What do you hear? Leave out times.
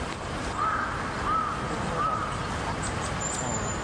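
Long-tailed tits calling: repeated very high, thin, short notes, with several lower arched calls from another bird mixed in.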